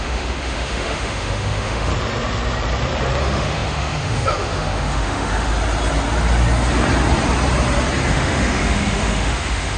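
Rain falling on a city street while cars pass on the wet road: a steady hiss of rain and tyres over a low traffic rumble, swelling a little from about six seconds in.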